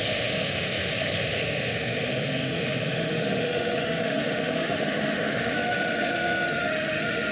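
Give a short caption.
Mud buggy's engine running steadily at low speed as the buggy drives.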